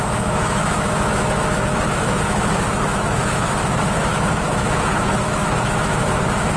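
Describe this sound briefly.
Engine-driven corn sheller running steadily at full speed, a continuous loud mechanical rattle and whir as dried corn cobs are fed into its hopper and stripped of their kernels.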